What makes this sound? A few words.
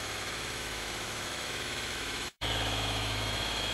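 recording noise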